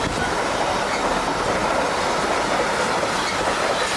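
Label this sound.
freight train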